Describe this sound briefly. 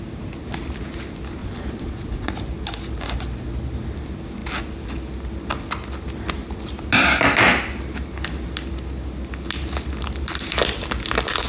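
Plastic piping bag crinkling and tearing as hands squeeze and peel it off a rainbow slime filling.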